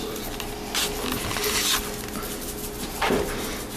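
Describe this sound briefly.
A bottle of coarse Montreal steak seasoning shaken upside down over strips of raw beef, the seasoning rattling in a few short shakes.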